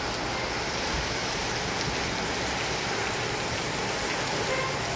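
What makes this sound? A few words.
rain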